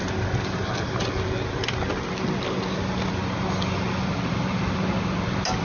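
Steady low background hum with a few faint clicks, then a single sharp click near the end as the pail of urethane roof coating is lifted by its wire bail handle over the spreader's hopper.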